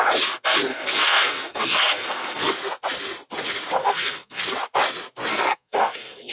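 Gravity-feed airbrush spraying paint in short stop-start bursts of hiss, about two a second, with brief gaps between them.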